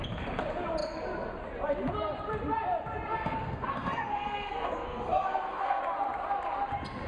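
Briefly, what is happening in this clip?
A basketball dribbled and bouncing on a hardwood gym floor, with indistinct shouts and chatter from players and spectators echoing in the gym throughout.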